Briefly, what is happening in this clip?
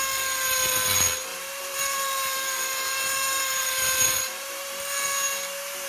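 Electric die grinder (Ryu RDG6-1, rated 28,000 rpm) running with a steady high whine while its 8 mm tungsten carbide burr grinds into a slot in a metal plate. The harsh cutting noise comes in several runs with short breaks as the burr is eased on and off.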